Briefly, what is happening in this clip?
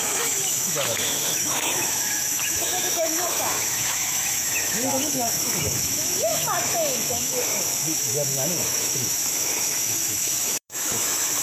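Steady high-pitched chorus of insects.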